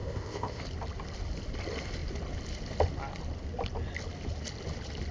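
Water splashing and lapping around a kayak as it is paddled, with scattered small splashes, one louder about two and a half seconds in, over a low wind rumble on the microphone.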